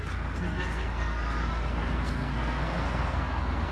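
Steady low rumble of a motor vehicle's engine running close by, with general street traffic noise.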